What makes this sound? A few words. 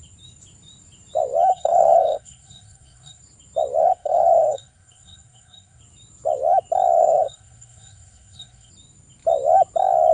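dove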